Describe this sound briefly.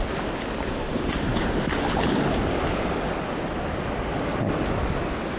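Wind on the microphone over surf on a sandy beach, broken by scattered knocks and scrapes of a metal sand scoop digging in wet sand and a few dull thumps as a boot treads the hole back in.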